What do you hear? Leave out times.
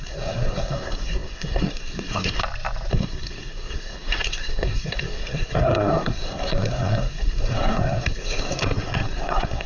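Underwater sound picked up by a camera mounted on a speargun: muffled water rushing and rumbling, broken by many irregular sharp knocks and thuds.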